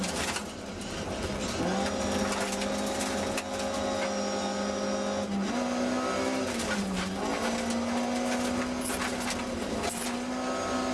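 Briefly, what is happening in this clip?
BMW 320i E30 Group H rally car's engine running hard at high, mostly steady revs, heard from inside the cabin. The revs dip briefly and climb back a few times, over steady gravel and tyre noise.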